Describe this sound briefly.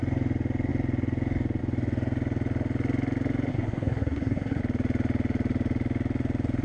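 ATV (quad) engine running steadily while the quad rolls along a grassy dirt trail, with no revving or changes in speed.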